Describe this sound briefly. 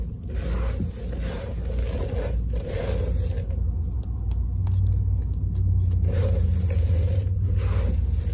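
Hands squeezing and stirring a heap of dry green and white bar-soap shavings, the flakes crunching and crackling in many small crisp clicks, over a low steady rumble.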